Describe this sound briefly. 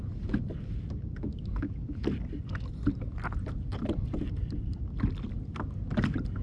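Water lapping against a plastic kayak hull under a steady low rumble of wind on the microphone, with many scattered knocks and taps on the hull.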